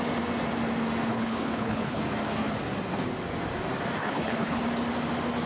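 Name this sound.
crane engine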